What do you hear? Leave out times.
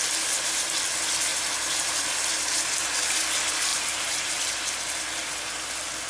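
Pork-wrapped Japanese long onion (naga-negi) rolls sizzling and frying in a pan of bubbling juices.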